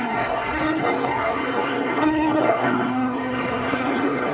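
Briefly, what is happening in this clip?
A ring of six church bells rung full circle by hand, the bells striking one after another in a steady, continuous sequence of changes, heard from the ringing chamber below the bells. The ring was newly restored after more than a century out of use.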